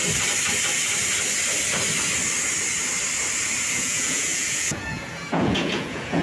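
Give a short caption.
A freight train of tank wagons rolling past at close range, its wheels rumbling loudly.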